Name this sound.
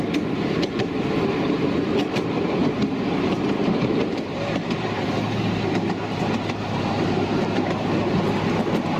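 miniature train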